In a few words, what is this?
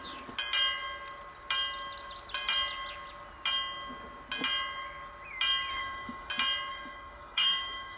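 level crossing bell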